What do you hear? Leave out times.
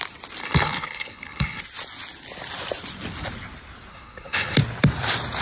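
A hand rustling through moss and dry pine needles on the forest floor.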